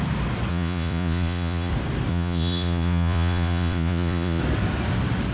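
Street traffic, mostly motorbikes: a steady low rumble of passing vehicles, with one short high-pitched sound about halfway through.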